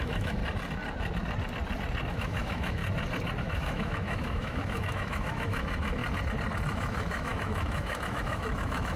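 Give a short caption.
A boat's outboard motor idling at low speed, a steady low engine rumble.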